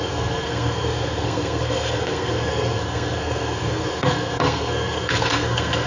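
Two sharp knocks about three and a half seconds in, then a few lighter taps: a plastic cutting board knocked against the rim of a metal pan as frozen chopped leeks are tipped off it. A steady low hum runs underneath.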